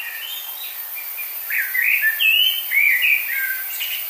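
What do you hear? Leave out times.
Birds chirping and calling in a dense, overlapping chorus of short rising and falling notes, over a steady high hiss.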